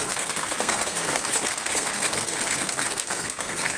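A crowd applauding: many hands clapping together in a steady patter.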